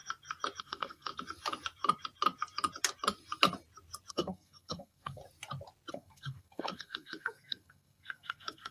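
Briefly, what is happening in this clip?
Motor oil glugging out of a 4-litre plastic canister through a funnel into a car engine's oil filler.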